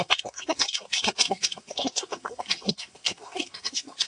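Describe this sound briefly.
Close-miked eating sounds: dense wet clicks, smacks and slurps as marrow is sucked from a cut beef bone and braised beef is chewed.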